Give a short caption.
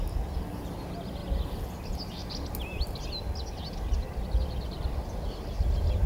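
Birds chirping over a low rumble.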